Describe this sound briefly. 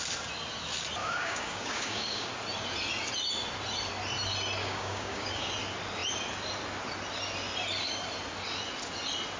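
Birds calling outdoors.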